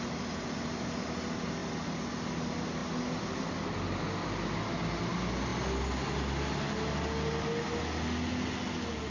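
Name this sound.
diesel train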